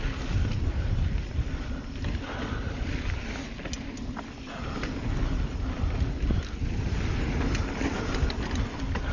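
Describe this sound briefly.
Kona Honzo ST hardtail mountain bike riding down a dirt singletrack: a steady rumble of knobby tyres on dirt, with rattles and ticks from the bike.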